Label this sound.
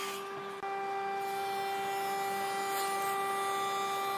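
woodworking machine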